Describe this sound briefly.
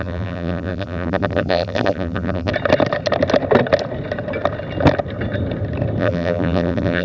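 Bicycle rolling over a rough, leaf-strewn dirt trail, with a steady rumble and frequent irregular rattles and clicks from the bike.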